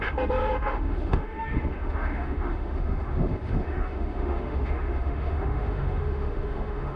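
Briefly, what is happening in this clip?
Steady low rumble of a helicopter overhead.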